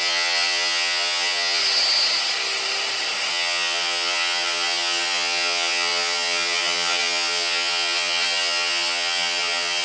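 Wood router running steadily as the spindle of a homemade CNC machine, its bit working a slice of log.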